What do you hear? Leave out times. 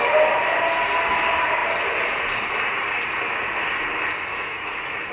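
Steady hiss with a few faint held tones: the quiet soundtrack of a documentary running under its title cards.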